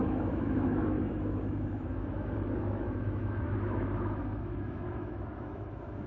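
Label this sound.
engine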